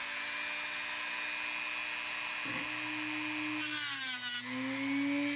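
A small handheld power tool running steadily while cutting away the mounting of an old multi-section can capacitor on a steel amplifier chassis. Its motor pitch sags under load about two and a half seconds in and again about four and a half seconds in, and a harsher grinding noise comes in near the middle.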